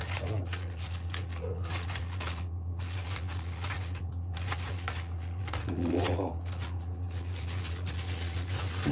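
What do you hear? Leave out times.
Aluminium foil crinkling and crackling as it is peeled back off a glass baking dish, over a steady low hum.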